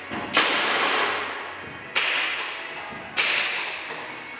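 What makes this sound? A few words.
parquet laying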